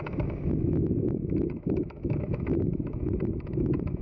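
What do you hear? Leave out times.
Gusty wind buffeting the microphone in a loud, uneven low rumble, with many scattered sharp ticks of rain striking close to the microphone.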